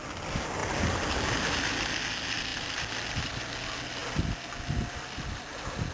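Wind buffeting the microphone in low thumps, with a rushing noise that swells about half a second in and slowly fades.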